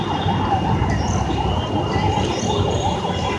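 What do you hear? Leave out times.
A distant siren yelping, a quick rising-and-falling wail repeated over and over, above a steady rumble of city traffic.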